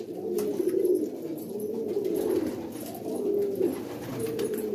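Several domestic pigeons cooing, their low, warbling calls overlapping without a break.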